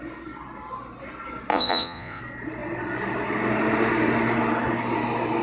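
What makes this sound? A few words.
induction cooktop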